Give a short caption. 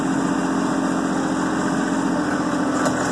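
Kubota B2650 compact tractor's three-cylinder diesel engine running steadily, heard from the operator's seat while the front loader carries log rounds.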